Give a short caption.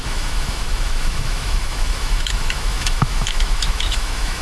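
Climber's metal rack of cams and carabiners clinking on the harness in a few light clicks.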